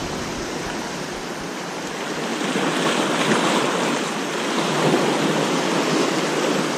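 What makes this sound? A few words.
ocean waves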